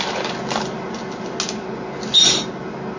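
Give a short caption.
Hulled sunflower seeds rustling and rattling as they are measured out of a plastic tub and poured into a glass mixing bowl.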